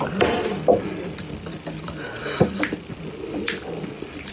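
Snow crab leg shell cracking and snapping as it is broken open with the hands and teeth to get the meat out: about five sharp, irregularly spaced clicks.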